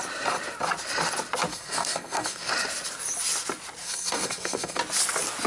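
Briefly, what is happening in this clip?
Irregular clicks, knocks and rattles of a MotorGuide electric trolling motor being handled and raised onto its bow mount, its metal and plastic parts knocking against the mount and the boat.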